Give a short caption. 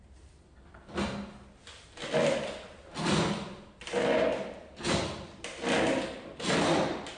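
Wooden stools dragged across the stage floor in about seven short, loud scrapes.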